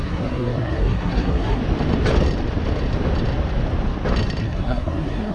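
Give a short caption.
2020 Toyota 4Runner TRD Off Road driving on a rough dirt trail: a steady low rumble of its V6 engine and tyres on dirt, with wind on the microphone and a few sharp knocks as it goes over the bumps.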